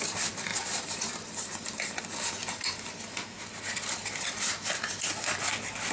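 A boxed perfume being unpacked by hand: scattered light rustles and crinkles of packaging, with a sharper click about two and a half seconds in.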